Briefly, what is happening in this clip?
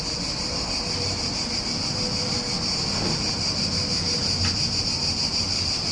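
A steady, continuous high-pitched insect chorus, unbroken throughout.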